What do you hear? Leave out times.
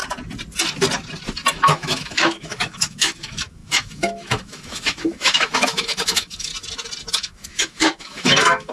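Hand ratchet clicking in short runs as bolts are backed out of a steel cover, mixed with scrapes and light knocks of metal being handled.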